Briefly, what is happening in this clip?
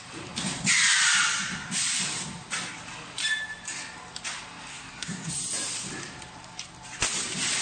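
Form-fill-seal packaging machine line running.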